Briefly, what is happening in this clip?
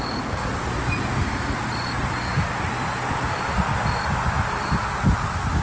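Outdoor ambience.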